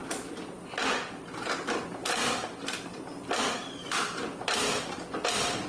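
A walk-behind mower's operator-presence bail lever being squeezed against the handle and let go, over and over, with a sharp rattling clack about once or twice a second. The lever's cable to the flywheel brake is stiff and overstretched, just sprayed with WD-40, and is starting to work more freely.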